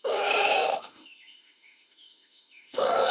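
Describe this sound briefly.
Anteater calling.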